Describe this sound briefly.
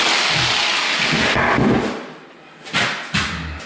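Handheld electric jigsaw sawing a sink cutout through a countertop.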